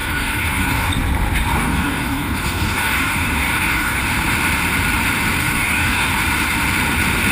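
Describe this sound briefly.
Steady rush of wind over a camera microphone in paraglider flight.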